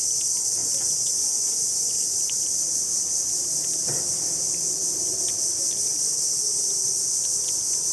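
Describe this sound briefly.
Steady high-pitched insect chorus.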